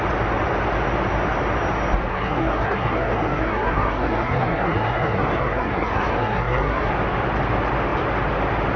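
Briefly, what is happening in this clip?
Steady in-flight cabin noise of a Boeing 747 in cruise: the even rush of airflow and engines heard inside the cabin.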